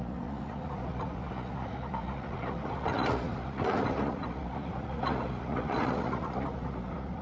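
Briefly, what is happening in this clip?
Caterpillar E120B crawler excavator's diesel engine running steadily.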